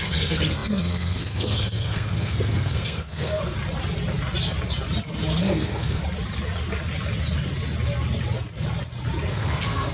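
Songbirds calling: short, high notes that sweep downward, one every second or so, with a brief trill about half a second in, over a faint steady low hum.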